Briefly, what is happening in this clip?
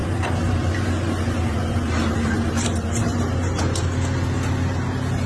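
Diesel engine of a hydraulic excavator running steadily under load as it works its way out of deep mud, with occasional sharp knocks and clanks.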